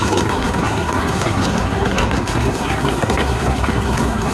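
Crème fraîche cream sauce simmering around pork chops in a frying pan on low heat, small bubbles popping steadily in a soft, continuous ticking.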